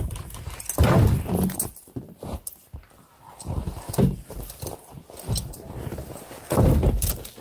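Birch firewood logs knocking and clattering against one another as they are set onto a stacked load. The two loudest knocks come about a second in and about six and a half seconds in, with lighter clacks between them.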